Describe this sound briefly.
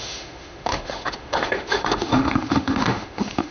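Electric mini food chopper grinding hazelnuts and powdered sugar toward a paste.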